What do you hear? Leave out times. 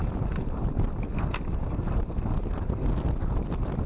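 Cyclocross bike ridden hard over rough ground with the camera on the handlebars: heavy wind buffeting on the microphone and a steady low rumble, with frequent rattles and knocks from the bike over bumps.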